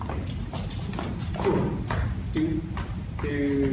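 Dancers' shoes tapping and scuffing on a wooden floor during partnered swing footwork, a quick, uneven run of steps at about two to three a second.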